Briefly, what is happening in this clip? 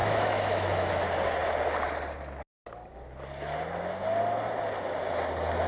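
Off-road SUVs driving through a flooded river in several short takes: engines pulling steadily under load while the wheels throw up splashing water and spray. In the first take a Nissan Patrol's engine and splashing fade as it drives away.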